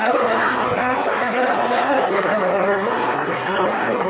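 Crowd chatter: many people talking at once close around the microphone, a dense mix of overlapping voices with no single voice standing out.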